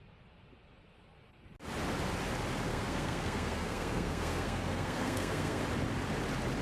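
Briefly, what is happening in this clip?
Large waterfall: a steady rush of falling and churning water.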